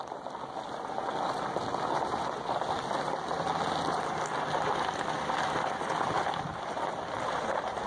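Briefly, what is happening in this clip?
Tyres crunching and crackling over a loose gravel dirt road as the SUV drives along it, with rushing wind noise.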